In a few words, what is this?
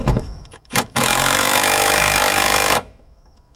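impact wrench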